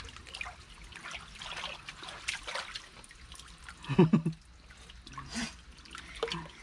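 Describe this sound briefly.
Hands splashing and sloshing through shallow stream water, groping for catch, with many small irregular splashes and trickling.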